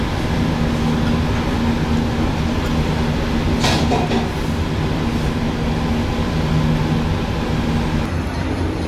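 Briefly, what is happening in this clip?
Ramen-shop room noise.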